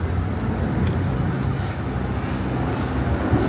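A motor vehicle's engine running close by: a low, steady hum that grows gradually louder.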